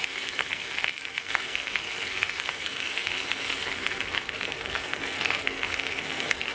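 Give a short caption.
Baby back ribs sizzling loudly as they sear in hot oil in a cast iron skillet.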